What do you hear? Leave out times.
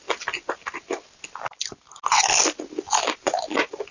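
Crunchy bites and chewing of crispy boneless fried chicken, a steady run of crackling crunches.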